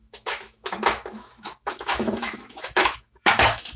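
Plastic lip gloss tubes clicking and clattering as they are picked out of a drawer, in a string of irregular knocks.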